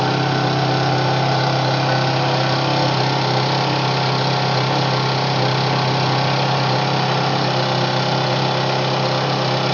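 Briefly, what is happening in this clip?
Ferrari 430 Scuderia's V8 idling steadily at a constant pitch, with no revving.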